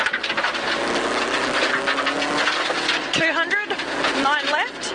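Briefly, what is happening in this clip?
Rally car's engine heard from inside the cabin, running hard and rising and falling in pitch through gear changes, with tyre noise and gravel clattering against the underbody.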